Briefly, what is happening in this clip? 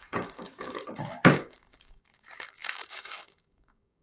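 A clear plastic bag of small plastic game pieces crinkling and rustling as it is handled and opened.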